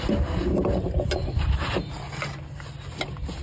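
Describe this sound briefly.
A new filter being screwed onto a John Deere 8630 tractor engine by a gloved hand, tightened hand-tight: rubbing and scattered small clicks.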